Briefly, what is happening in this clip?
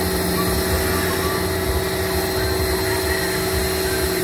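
A motor running steadily: a constant hum with a thin high whine held above it.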